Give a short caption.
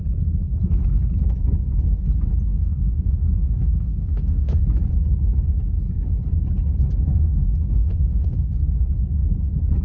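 Steady low rumble of a car driving over a rough dirt road, heard from inside the cabin, with scattered small knocks and rattles.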